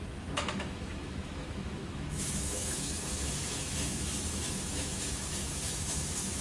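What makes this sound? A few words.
sizzling steak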